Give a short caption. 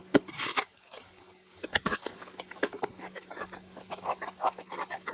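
Spatula stirring gypsum plaster in a flexible mixing bowl.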